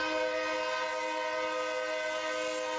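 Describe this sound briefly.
Diesel locomotive air horn sounding a chord of several notes in two blasts.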